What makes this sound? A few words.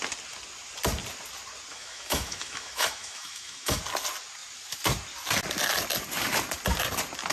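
knocking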